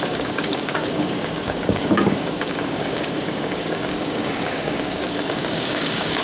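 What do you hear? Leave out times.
Battered bluegill fillets sizzling and crackling in hot oil in a cast-iron skillet.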